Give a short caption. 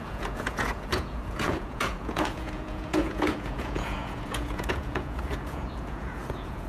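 Plastic body panels of a Honda RS150R being pulled off by hand: a string of irregular sharp clicks and knocks as the clips pop and the plastic clacks.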